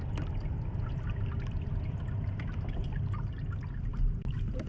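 Small waves lapping and trickling against a kayak hull, over a steady low rumble. A sharp knock sounds near the end.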